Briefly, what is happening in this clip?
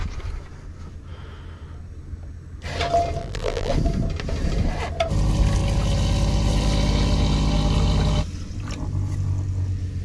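Chopped peppers and red onion frying in oil in a non-stick frying pan on a gas hob, sizzling, with a spatula stirring and clattering against the pan.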